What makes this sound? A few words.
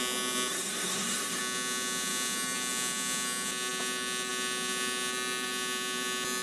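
TIG welder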